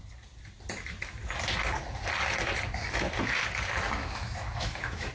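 Puppies shuffling and chewing on a wooden floor: faint, irregular clicks and rustles starting about a second in.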